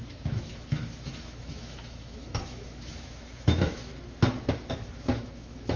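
Hands mixing and rubbing flour into dough in an enamel basin, with soft scuffing and irregular knocks of hand and bowl. Two sharper knocks stand out about three and a half seconds in.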